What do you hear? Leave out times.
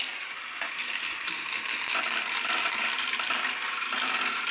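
Many small plastic balls clattering through a Kumikumi Slope plastic marble run: a dense, continuous rattle of clicks as they crowd down the tubes and chutes and circle the spiral funnel dish.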